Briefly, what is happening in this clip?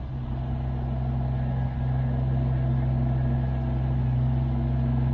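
Kubota BX23S compact tractor's three-cylinder diesel running steadily while its backhoe is worked.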